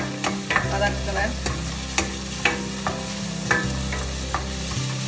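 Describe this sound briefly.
Chopped onions and green chillies sizzling in hot oil in a stainless steel kadai while a wooden spoon stirs them, knocking and scraping against the pan many times.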